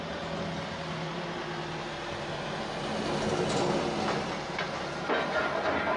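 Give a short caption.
CAT 320 excavator running steadily while its demolition shear works steel struts over a scrap container.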